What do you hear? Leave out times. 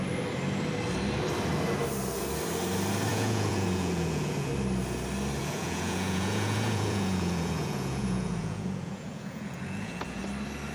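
Toyota HiAce van's engine revved hard again and again.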